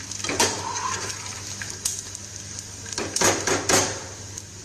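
Hot ghee sizzling in a kadai while fried gond is scooped out with a perforated steel skimmer. The skimmer clinks and scrapes against the pan and the glass bowl several times.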